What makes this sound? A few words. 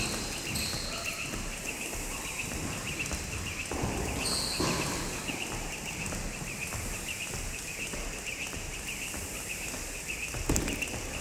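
jump rope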